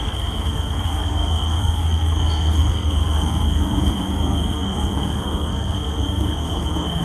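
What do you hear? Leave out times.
Cicadas droning in one steady high-pitched tone over a constant wash of noise.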